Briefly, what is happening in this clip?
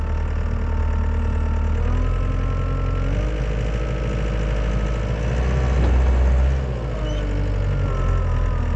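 Takeuchi compact track loader's diesel engine working hard as it pulls on a chain against a seized drive shaft slip joint that will not come apart, its pitch rising and falling as the load changes.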